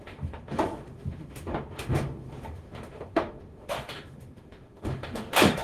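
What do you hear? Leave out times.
Plastic control console of a Kenmore top-loading washer being pushed and pried by hand to free its retaining clips. It gives irregular plastic clicks, knocks and rattles.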